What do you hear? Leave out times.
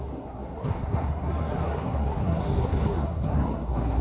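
A vehicle on the move: a low engine sound mixed with road and wind noise, swelling and easing several times.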